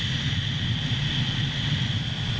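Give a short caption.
Stock Yamaha R6 inline-four sport bike cruising, its engine mixed with steady wind rush on a helmet-mounted camera.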